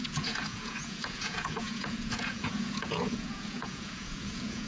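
Kitchen knives chopping vegetables on thick wooden chopping blocks: irregular sharp knocks of the blades striking the wood, about two a second, over a low steady hum.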